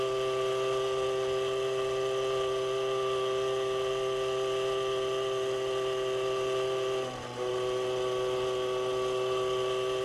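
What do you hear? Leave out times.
MBK 51 Magnum moped's 49 cc two-stroke single engine held at high revs under way, a loud steady drone on one pitch.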